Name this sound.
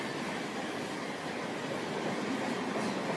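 freight train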